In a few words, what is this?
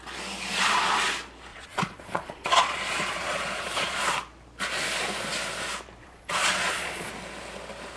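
trowel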